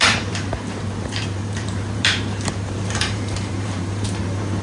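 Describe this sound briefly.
Chihuahua gnawing a hard chew bone.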